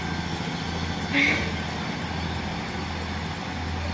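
Class 153 diesel multiple unit's underfloor Cummins diesel engine running with a steady low drone as the single-car train pulls away from the platform. A brief louder sound comes about one and a half seconds in.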